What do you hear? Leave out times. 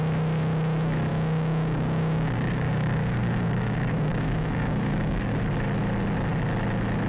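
Motorcycle engine running steadily, heard loud from on board with wind and road noise.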